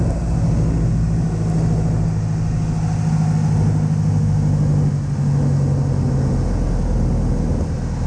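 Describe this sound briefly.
Single-engine piston engine and propeller of a Van's RV light aircraft, heard from inside the cockpit on final approach and touchdown. It drones steadily at reduced power, and its note shifts a few times.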